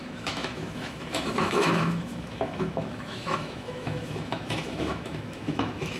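Light clicks, taps and rubbing as gloved hands handle wires and plug connectors onto a welding machine control circuit board, with a louder scrape and knock about one and a half seconds in.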